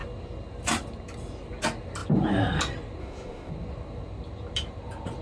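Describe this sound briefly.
Eating noises from people eating with their hands: a few sharp mouth clicks and lip smacks.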